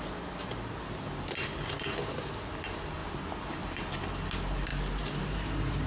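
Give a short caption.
Thin aluminium drink-can pieces handled and fitted together by hand: light metallic clinks, taps and scraping in scattered clusters.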